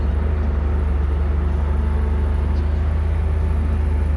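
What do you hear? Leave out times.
JCB tracked excavator's diesel engine running steadily under load while the machine digs mud out of a canal bank with its bucket.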